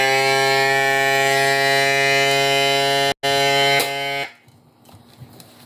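FoodSaver vacuum sealer's pump running with a steady, loud hum as it draws the air out of a bag of snapper fillets. The hum breaks off briefly just before three seconds in and stops about four seconds in, leaving faint clicks and handling.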